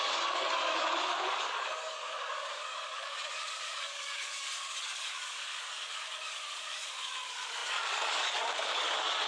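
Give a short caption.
2013 Formula One cars' 2.4-litre naturally aspirated V8 engines screaming at high revs as the field accelerates away from the race start.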